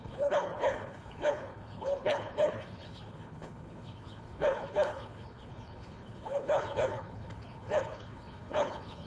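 A dog barking repeatedly in short bursts, mostly in groups of two or three barks with pauses of a second or two between the groups.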